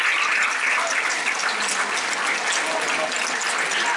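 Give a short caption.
Sustained applause from a theatre audience, with the cast on stage clapping along; it breaks out at once and holds steady throughout.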